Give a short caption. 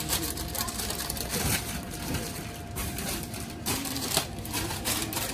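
Shop background noise: a faint murmur of voices with irregular clicks and clatter.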